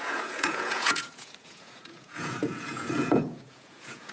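Aluminium level, used as a straightedge, sliding and scraping across a marine-plywood boat bottom in two strokes of about a second each, each with a sharp knock; the knock a little over three seconds in is the loudest.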